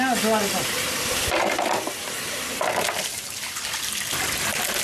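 Water running from a hose into a steel bowl of raw chicken wings, splashing as the wings are rinsed by hand, with a few louder splashes.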